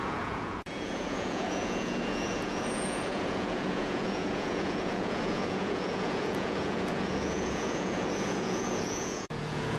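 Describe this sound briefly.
City street traffic noise: a steady hum of passing cars and buses.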